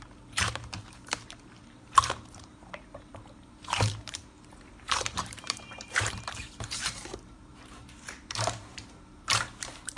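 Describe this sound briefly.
Hands pressing and squeezing slime, making sharp wet clicks and pops as trapped air bursts.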